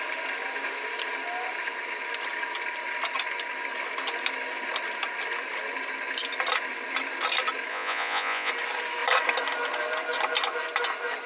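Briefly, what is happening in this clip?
Irregular clicks, knocks and clatter of plastic fridge containers and packaging being handled and washed at a kitchen sink.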